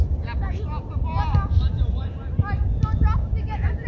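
Voices shouting and calling out across a youth soccer field, with low wind rumble on the microphone and a sharp knock right at the start.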